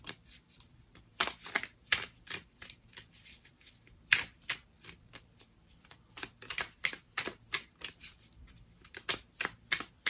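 Tarot deck being shuffled by hand: a faint run of irregular sharp card snaps and taps, several a second, with a short lull about halfway through.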